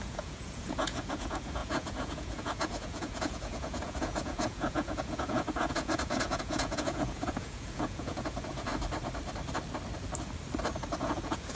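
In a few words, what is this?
marker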